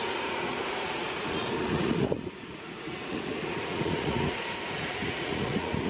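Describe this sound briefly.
Airbus A330neo's Rolls-Royce Trent 7000 turbofans running at taxi power as the airliner rolls slowly along the runway: a steady jet rush with a held whine.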